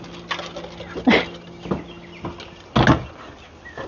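Two short knocks, about one and three seconds in, over a quiet background with a faint low steady hum that fades out shortly before the second knock.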